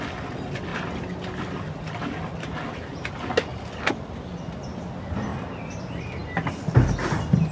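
Water poured from a plastic jerry can into a plastic bucket, with a few knocks of the can, then the can set down with a heavy thud about six and a half seconds in. Birds chirp near the end.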